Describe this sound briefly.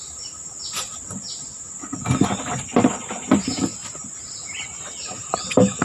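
A steady, high-pitched insect drone from crickets or cicadas.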